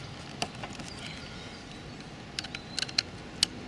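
Small flat screwdriver clicking against the screws of a PCB screw terminal block as the terminal is loosened: a few light ticks, most of them bunched together in the second half.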